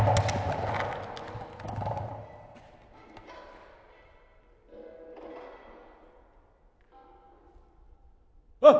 Jeux acoustiques dans une usine désaffectée